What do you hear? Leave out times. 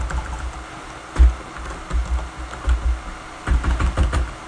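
Typing on a computer keyboard: irregular runs of key clicks, each with a dull low thump.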